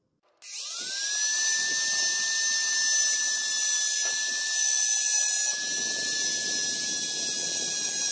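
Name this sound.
rotary tool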